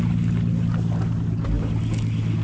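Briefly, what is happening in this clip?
Steady low hum of a fishing boat's engine idling, with a hiss of water around the hull.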